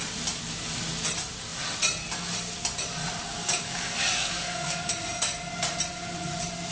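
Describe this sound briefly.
Food sizzling on a teppanyaki steel griddle, with metal spatulas scraping across the hot plate and striking it in many sharp clicks.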